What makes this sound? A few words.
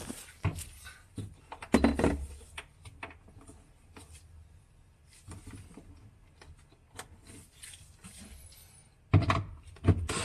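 drill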